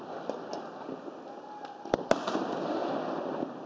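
Fireworks going off: a few faint pops, then two loud sharp bangs in quick succession just past two seconds in, over steady background noise.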